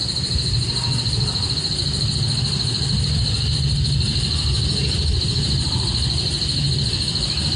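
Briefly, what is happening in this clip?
Insects trilling steadily in a fast, high-pitched pulse.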